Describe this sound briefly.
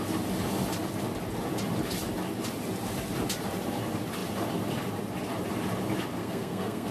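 Drum-type chicken feather plucker running: a steady rumbling churn with many irregular knocks as scalded chickens tumble against the spinning drum's rubber fingers.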